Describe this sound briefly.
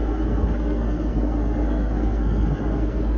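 Riverboat engine running steadily underway, a low drone with steady tones.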